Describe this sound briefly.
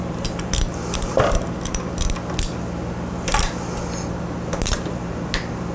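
Irregular sharp metallic clicks and clinks of hand tools: a socket ratchet being fitted to and turned on the upper triple-clamp pinch bolt of a motorcycle fork. A low steady hum runs underneath.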